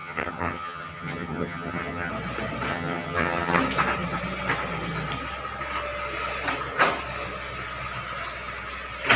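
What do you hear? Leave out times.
Hitachi Zaxis 110 hydraulic excavator's diesel engine running steadily under a steady high whine as the machine tracks and works its boom and bucket through palm fronds, with sharp cracks and knocks scattered throughout.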